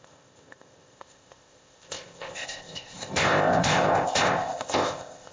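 Metal knocks on the steel drum firebox: a few light taps, then three louder clangs about half a second apart, each ringing on and dying away after about a second.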